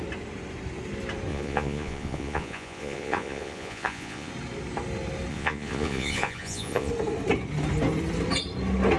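Toyota FJ Cruiser's 4.0-litre V6 running as the SUV rolls down wooden loading ramps, with a steady engine drone under repeated knocks and squeaks from the ramps. The knocks and squeals get busier and louder in the second half.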